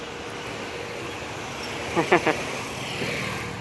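Steady road and traffic noise from riding along on the back of a moving Zongshen cargo motor tricycle, with a faint steady hum underneath. A short voice call comes about two seconds in.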